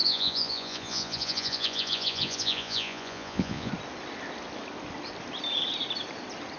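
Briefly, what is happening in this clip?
A small woodland brook running steadily over mud and leaf litter.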